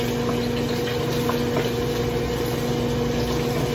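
Chicken wings frying in an electric deep fryer: a steady sizzle of hot oil under a constant low hum, with a few faint clicks.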